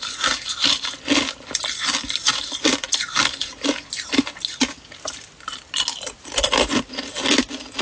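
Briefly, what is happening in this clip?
A person biting and chewing chunks of hard ice.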